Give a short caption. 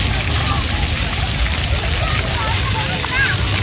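Ground-level fountain jets of a splash pad spraying and splashing steadily onto wet paving. Many children's voices call and shout over the water throughout.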